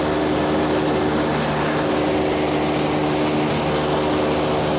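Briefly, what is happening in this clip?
Cessna 172M's four-cylinder Lycoming piston engine and propeller running steadily in cruise flight, heard inside the cabin with a constant rush of air noise.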